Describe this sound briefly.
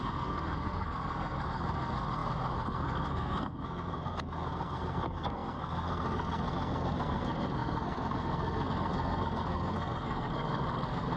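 Oliver 70 tractor's six-cylinder engine running steadily on its own.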